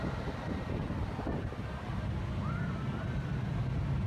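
Steel Venom, an Intamin impulse roller coaster, just after its launch: a steady low rumble of the train running on the track, heard from the loading station, with scattered voices.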